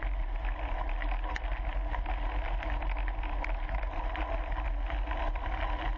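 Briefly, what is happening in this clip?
Steady riding noise from a mountain bike on a gravel track: wind buffeting the microphone under tyres crunching over gravel, with many small clicks and rattles.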